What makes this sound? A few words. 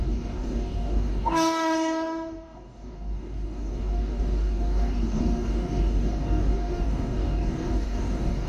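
electric locomotive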